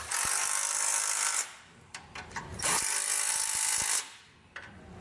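Cordless impact wrench run in two bursts of about a second and a half each, snugging down base plate mounting bolts that are to be brought to full torque later with a torque wrench.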